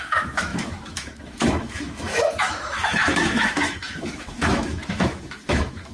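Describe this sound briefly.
Excited voices laughing and shouting, with repeated sharp slaps and knocks throughout.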